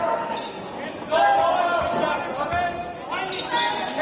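Basketball game play in a large gym: a basketball bouncing on the hardwood court, a few low thumps around the middle, under players' and spectators' voices calling out.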